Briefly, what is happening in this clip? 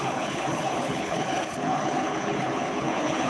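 Lathe motor and gearing run by a variable frequency drive, running forward and gradually speeding up and growing louder as the drive's output is turned up from about 20 toward 33 hertz. A steady high whine sits over the running noise.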